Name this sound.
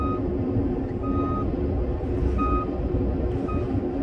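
backup alarm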